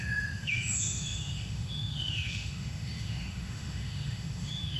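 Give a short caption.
Small birds calling.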